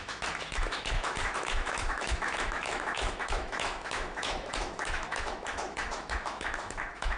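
A small group of people clapping, starting at once and dying away near the end.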